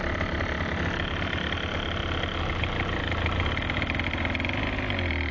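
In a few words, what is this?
dirt bike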